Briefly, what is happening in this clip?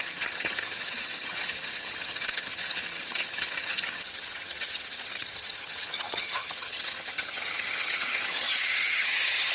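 Chicken frying in a black iron skillet over a wood fire.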